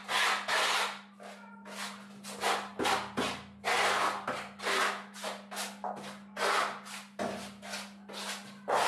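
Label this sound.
plastering trowel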